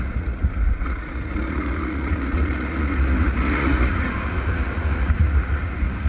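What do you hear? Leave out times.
Stock Honda TRX450R quad's single-cylinder four-stroke engine running hard over a dirt motocross track, its pitch rising and falling as the throttle works, with two brief sharp breaks in the sound.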